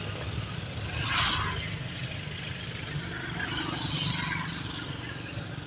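Low, steady rumble of a vehicle engine running nearby, with a short hiss about one and a half seconds in.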